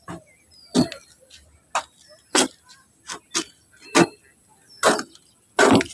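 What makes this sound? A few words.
knocks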